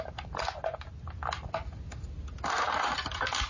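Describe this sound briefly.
Irregular plastic clicks and taps from fingers handling a toy ambulance and prying its hinged rear doors open.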